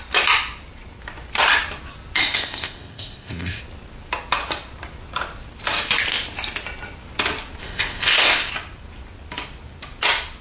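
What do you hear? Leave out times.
Irregular sharp clicks and clatter of hard plastic as a CD/tape player's housing is taken apart by hand and with a screwdriver.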